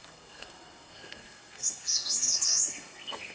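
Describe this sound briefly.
Birds singing outdoors.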